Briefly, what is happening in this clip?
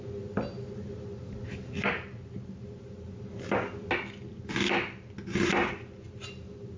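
Chef's knife chopping zucchini and onion on a bamboo cutting board: irregular sharp knocks of the blade meeting the board.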